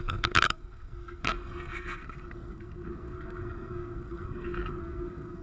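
A burst of wind buffeting on the microphone cuts off under a second in. It leaves the steady hum of a pickup truck's engine idling, with a single sharp click about one and a half seconds in.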